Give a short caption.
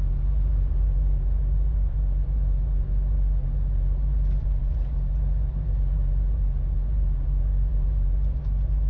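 Cab interior sound of a MAN TGX 470 truck driving steadily on a town street: the even low drone of its 12.4-litre straight-six diesel engine under light load, with road rumble.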